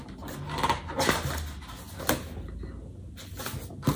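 Pages of a paperback rulebook being turned by hand: soft paper rustling with a few short, sharper flicks.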